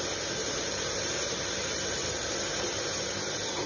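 Water running steadily from a kitchen tap into the sink, an even hiss that cuts off suddenly just before the end.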